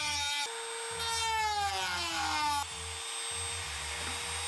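Handheld rotary tool with a small disc cutting into an orange plastic dirt-bike handguard: its high whine sags in pitch as it bogs under the load of the cut. About three seconds in, it runs on steadily at a higher pitch, off the work.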